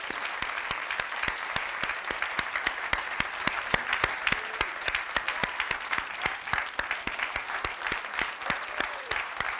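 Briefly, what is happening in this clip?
Large audience clapping: dense, sustained applause with no let-up.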